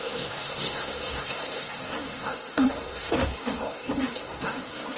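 Wooden spoon stirring a freshly watered spinach and sweet corn curry in a non-stick kadai, with the liquid swishing in the pan. Two sharp knocks of the spoon on the pan come about three seconds in.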